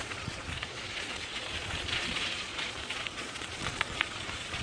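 Bicycle rolling along a trail: a steady crackling hiss of tyres on the grit of the path, with a few sharp ticks and a low rumble underneath.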